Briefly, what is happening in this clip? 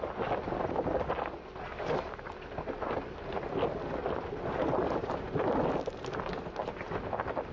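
Jeep Wrangler's off-road tyres rolling slowly over a rocky dirt trail, crunching on gravel and popping over loose stones in a dense run of sharp clicks. A low steady hum runs beneath, with wind buffeting the microphone.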